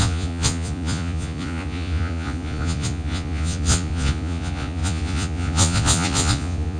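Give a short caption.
Scattered small clicks, taps and scrapes from a metal pinball drop-target assembly being handled and wiped clean with a cloth, over a steady low hum.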